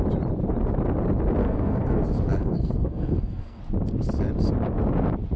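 Wind buffeting the microphone: a loud, low rumbling noise that drops away briefly about three and a half seconds in.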